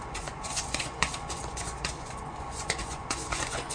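Tarot deck being shuffled in the hands: faint, irregular clicks of cards sliding and tapping together.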